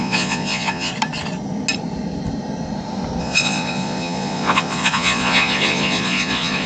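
A spoon stirring pancake batter in a bowl, clinking and scraping against the sides, with a few sharp clinks standing out, the loudest about one and a half and three and a half seconds in, over a faint steady hiss.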